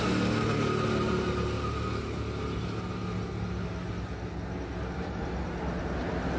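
Steady low engine rumble of a motor vehicle, with a faint high whine in the first couple of seconds that fades out.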